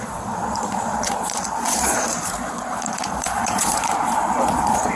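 Clothing rustling and scraping against a chest-worn body camera's microphone, with scattered light clicks and taps.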